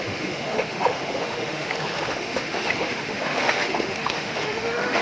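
Forest stream running over rocks, with scattered small splashes and knocks.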